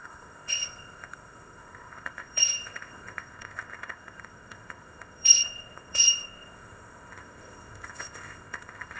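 Touch-control panel of an electric hob beeping as its buttons are pressed to set a cooking zone: four short high beeps, the last two about half a second apart. Faint handling noise and a soft low thump near the end.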